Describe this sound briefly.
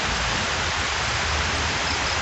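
Steady even hiss of water running out of a weir into a river.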